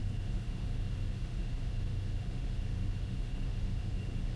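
Steady low hum of idle machine-shop machinery, with a faint steady high whine over it.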